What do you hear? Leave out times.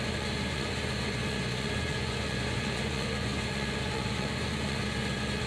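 Farm tractor engine running at a steady speed under load while it drives a round baler through the PTO, heard from inside the cab as an even, unbroken hum of several tones.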